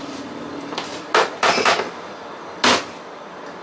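A few sharp knocks from a kitchen knife and cut pineapple on a wooden cutting board, with a quick cluster in the middle and a last single knock near the end.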